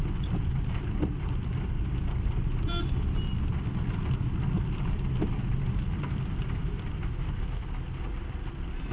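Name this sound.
car interior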